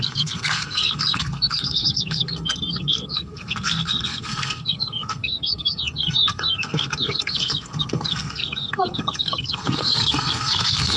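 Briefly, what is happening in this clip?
Bantam chicks peeping in a dense, continuous chorus of rapid high chirps.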